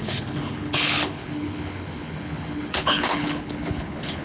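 Short hisses of air at a motorcycle's rear tyre valve stem as a pencil-type pressure gauge is pressed on and pulled off: two quick hisses in the first second or so, then a sharp click and another hiss about three seconds in. The tyre is soft, at about 26 psi against the 36 psi wanted.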